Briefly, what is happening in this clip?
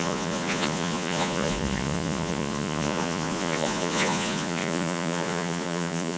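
Light splashing and steady water noise from a hooked bream thrashing at the surface close to the bank as it is played towards the landing net, with a few faint knocks.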